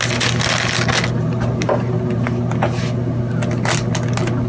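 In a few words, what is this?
parchment paper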